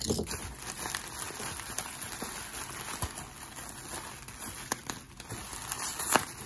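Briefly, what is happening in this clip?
Plastic bubble-wrap pouch crinkling and rustling as hands handle and dig through it, with scattered small sharp clicks.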